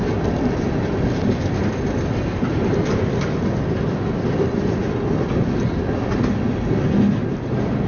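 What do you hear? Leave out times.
Freight cars (boxcars, a covered hopper and tank cars) of a long mixed train rolling past: a steady rumble of steel wheels on rail, with scattered clicks as the wheels cross rail joints.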